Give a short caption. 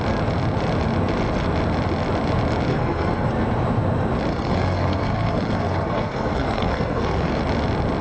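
Steady road noise of a car driving on a snow-covered road, heard from inside the cabin: a low engine and tyre rumble with a constant hiss.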